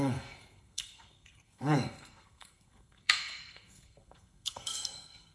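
A man eating makes two short hummed "mm" sounds of enjoyment, each rising then falling in pitch, with a sharp click and a breath after them. Near the end a knife and fork clink and scrape on a ceramic plate as he cuts his food.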